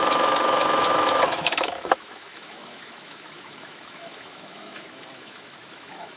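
Gunfire: rapid, irregular sharp cracks over a steady high whine, cut off abruptly about two seconds in. After that only a faint steady hiss.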